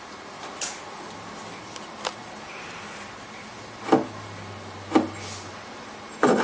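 Handling of a small glass bottle on a wooden table: faint scattered clicks, then two sharp knocks about a second apart as a hand takes hold of it, and a short clatter near the end as it is lifted, over faint room hiss.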